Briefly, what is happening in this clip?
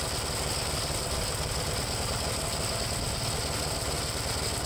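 1962 Gravely LI walk-behind tractor's single-cylinder engine running steadily.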